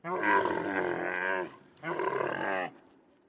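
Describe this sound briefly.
A camel calling repeatedly.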